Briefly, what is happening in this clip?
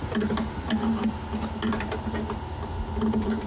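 Two pairs of channel-lock pliers working a stuck gas-pipe union on a pool heater's gas valve: a run of sharp metal clicks and knocks with short low creaking strains as the jaws bite, slip and reseat. The union has not yet broken loose.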